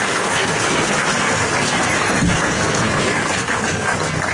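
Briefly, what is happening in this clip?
Crowd applauding.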